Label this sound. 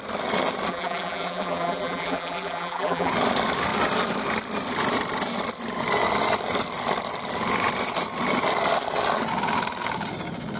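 chicken plucker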